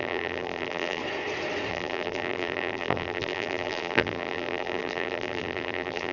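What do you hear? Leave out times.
A metal motorbike wheel hub being scrubbed by hand in a basin of water.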